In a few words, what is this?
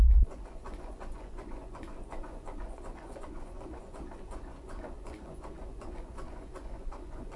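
gramophone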